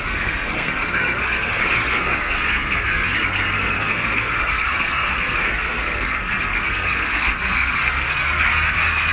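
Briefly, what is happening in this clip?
Din of a large flock of crows calling all at once, a steady dense wash of cawing, with a low rumble underneath.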